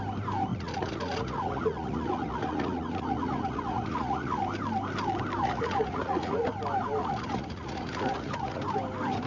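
Police car siren on yelp: a fast rising-and-falling tone repeating about three to four times a second, going over to a slower rising sweep near the end, over the steady hum of the cruiser in pursuit.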